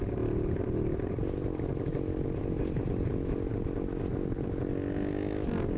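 Yamaha Vixion single-cylinder four-stroke engine, bored up to about 200 cc, running hard under the rider at road speed. The revs hold fairly steady, then dip and pick up again briefly near the end.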